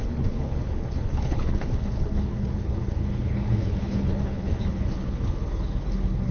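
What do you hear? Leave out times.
Diesel semi-truck engine heard from inside the cab while driving, a steady low drone with road rumble.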